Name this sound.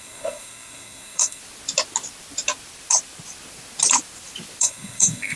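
computer mouse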